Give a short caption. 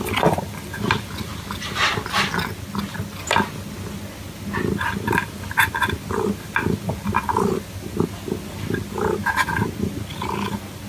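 A cat eating small chunks of food from a plastic bowl: faint, irregular chewing with small clicks.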